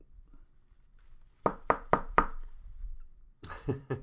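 A series of sharp knocks: four evenly spaced knocks about one and a half seconds in, then a quicker run of about six knocks near the end.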